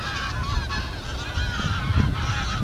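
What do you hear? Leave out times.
A flock of greylag geese honking over and over as it flies past.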